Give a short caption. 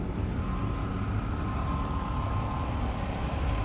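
Small Toyama portable generator running steadily.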